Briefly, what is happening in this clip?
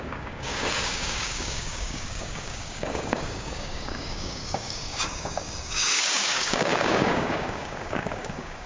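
Fireworks going off.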